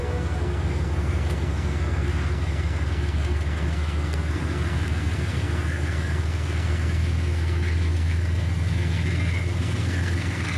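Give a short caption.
Amtrak passenger train rolling past, its stainless-steel coaches giving a steady low rumble with wheels clattering and hissing on the rails.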